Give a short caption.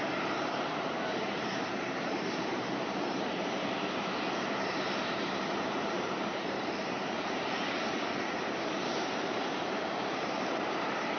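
Jet airliner engines running steadily: an even rush of air with a faint held whine.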